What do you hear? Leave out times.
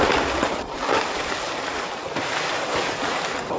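Fabric and clear vinyl panels of a pop-up dome tent rustling and crinkling as it is collapsed and folded, in uneven swells.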